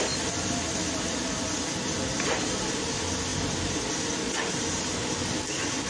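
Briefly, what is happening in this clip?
A large batch of fried rice sizzling in a wide wok as a spatula tosses and scrapes through it.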